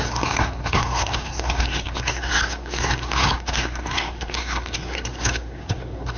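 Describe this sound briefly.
Close-miked crunching and chewing of a mouthful of powdery ice eaten by the spoonful.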